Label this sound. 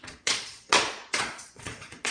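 hand clapping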